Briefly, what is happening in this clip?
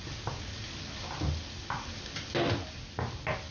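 Chopped onion and freshly added garlic sizzling in oil in a nonstick frying pan, the onion already softened. A wooden spoon stirs and scrapes through it, knocking against the pan a dozen or so times.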